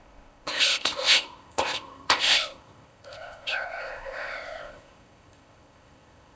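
A metal spatula scrapes the wok in four or five quick strokes. After that, fainter, a rooster crows once for about two seconds.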